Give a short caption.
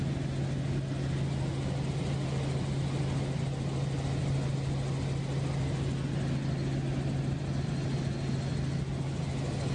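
Helicopter in flight heard from inside the cabin: the rotor and engine make a loud, steady low drone with a strong constant hum.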